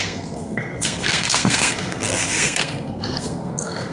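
Crackling, rustling handling noise with a few sharp clicks in the middle, over a faint steady low hum.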